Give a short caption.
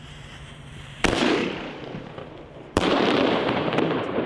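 A consumer fireworks fan battery (Rocket Fire Exklusiv) firing shot after shot.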